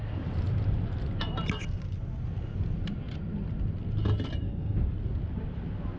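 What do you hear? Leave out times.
Wind rumble on the microphone and road noise from a bicycle ridden along a sidewalk.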